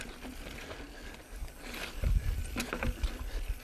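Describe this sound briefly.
Mountain bike riding over dirt singletrack and rock, with wind buffeting the microphone, tyre rumble, and the bike's chain and frame rattling and clicking.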